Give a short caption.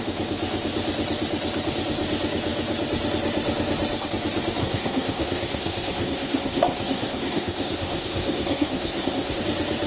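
Small electric motors of a wall-painting machine running steadily, with a constant whine over hiss.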